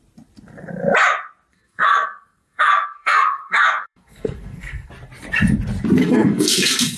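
French bulldog puppy barking five times: the first bark grows out of a low growl, and the other four are short and sharp, about half a second apart. A rougher, lower noise follows for the last few seconds.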